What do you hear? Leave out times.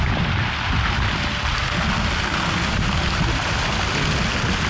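Rows of fountain jets splashing into a shallow pool, a steady hiss of falling water, with an uneven low rumble underneath.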